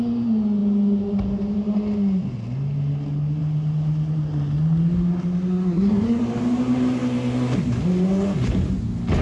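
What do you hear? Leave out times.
Mini jet boat's engine running hard, its pitch rising and falling as the throttle is worked.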